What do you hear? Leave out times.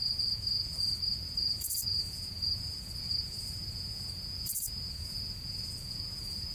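Cricket chirping: a steady, high-pitched trill of rapid pulses.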